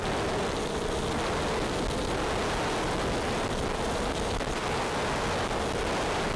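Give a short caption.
Racing quadcopter's motors and propellers heard through the onboard camera's microphone, loud.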